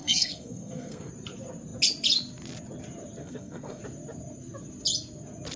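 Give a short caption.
Canary fluttering and hopping about its cage.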